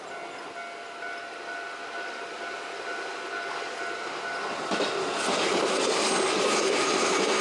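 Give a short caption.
Electric train running past on the line.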